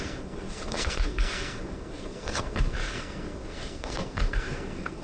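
Cards from a reading deck being drawn and slid across a tabletop, soft swishes of card on card and card on table with a few sharp taps as cards are laid down, at an uneven pace.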